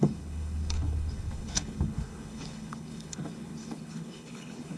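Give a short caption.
A baitcasting rod and reel being handled.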